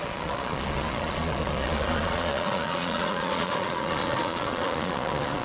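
Steady rushing background noise that swells to a peak a little past the middle and then eases off, with a low hum under it that drops away about two seconds in.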